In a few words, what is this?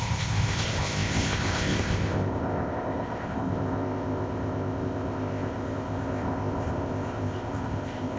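freight train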